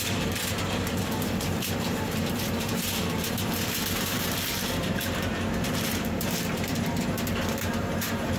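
Metal tongs clicking and scraping against stainless-steel salad trays and a filled bread roll, with crinkling aluminium foil, over a steady low hum.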